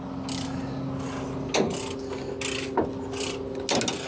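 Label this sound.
engine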